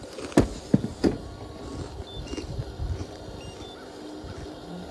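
Sounds of a small boat on the water: a low rumble with three sharp knocks about a half to one seconds in, and a steady low hum coming in near the end.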